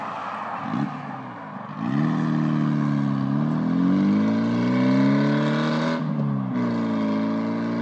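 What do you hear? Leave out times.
Classic Mini MPi's 1.3-litre A-series four-cylinder engine running with no exhaust fitted.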